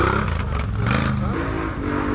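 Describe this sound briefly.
An ATV engine revs hard under load as the quad climbs a steep slope.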